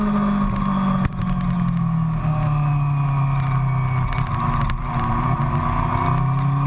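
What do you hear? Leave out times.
Yamaha FZX250 Zeal's inline-four engine running on the road, its note rising and falling slowly with the throttle.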